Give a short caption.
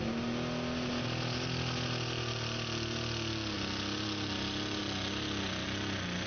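Super stock pulling tractor's engine at full power, pulling a weight-transfer sled down the track.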